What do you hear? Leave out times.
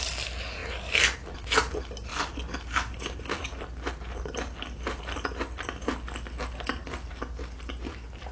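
Close-miked eating sounds from biting and chewing a sauced rice-cake skewer.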